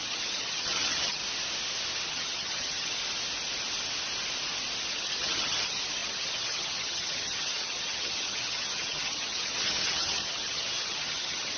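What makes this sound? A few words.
static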